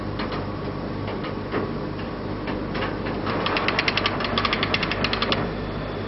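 Hand-cranked wire-rope winch of an engine crankcase jack hoist ratcheting as it lifts a hydraulic main bearing jack. A few single clicks come first, then two runs of rapid, even clicking, about ten a second, the first about three and a half seconds in and the second near the end.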